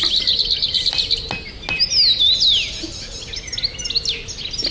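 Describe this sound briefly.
Many small birds chirping and trilling, with scattered knocks from sticks and wood being handled.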